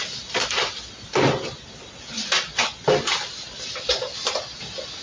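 Polymer Canadian banknotes crinkling and snapping as they are handled and counted by hand, in short irregular rustles, the loudest about a second in.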